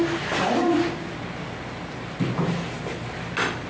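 A brief wordless vocal sound in the first second, then a soft knock and, near the end, a single sharp click of mini nail clippers closing during a dog's foot trim.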